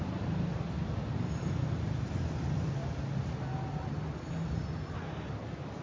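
Street traffic: a steady low rumble of car engines from a slow-moving line of cars and taxis alongside.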